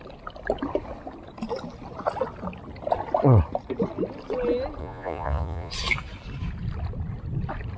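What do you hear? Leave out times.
Water gurgling and sloshing against a plastic fishing kayak's hull.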